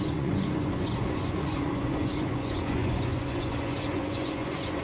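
Rhythmic rasping strokes, about two a second, of a hand tool scraping or filing metal, over a steady machine hum.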